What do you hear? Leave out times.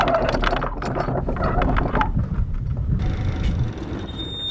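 Solé Diesel inboard engine running with a steady low rumble.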